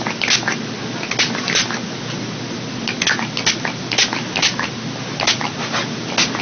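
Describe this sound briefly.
A pump-spray perfume bottle being spritzed repeatedly.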